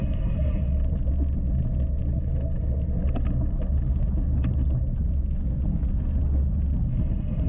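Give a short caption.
Mountain bike ridden at race speed, heard through an action camera's microphone: steady loud wind rumble on the mic, with scattered knocks and rattles from the bike over rough ground.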